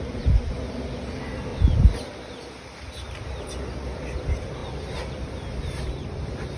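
Outdoor ambience of faint bird chirps over a low rumble, with two dull low thumps about a half and one and a half seconds in, the second the louder.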